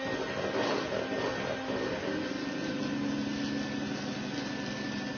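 Electric hand mixer running at a steady hum, its beaters churning through chiffon-cake batter in a bowl.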